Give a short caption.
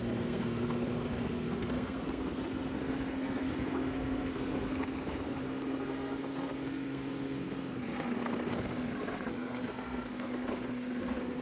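Jet ski engine running under way.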